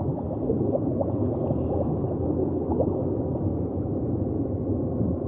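Underwater ambience: a steady low rumble dotted with many small rising bubbling blips.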